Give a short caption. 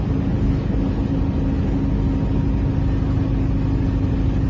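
Detroit Diesel engine of a Flxible Metro transit bus running without its exhaust tip, heard from the rear seats while the bus is underway: a steady loud drone.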